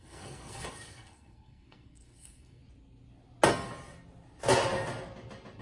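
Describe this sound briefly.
Metal baking sheet sliding out of the oven.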